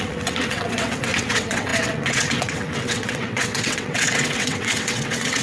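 Close-up chewing of a crisp, sweet cracker: a run of irregular sharp crunches and crackles.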